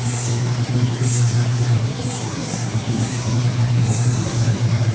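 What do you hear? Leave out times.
Corrugated-board production line running.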